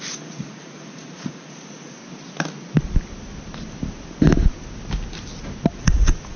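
A green cat teaser toy worked close to the microphone on a tatami mat: several sudden dull thumps with light rustling, in short clusters from about halfway in to near the end.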